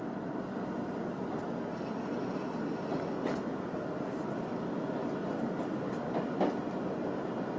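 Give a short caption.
Limited express train running, heard inside the carriage: a steady rumble.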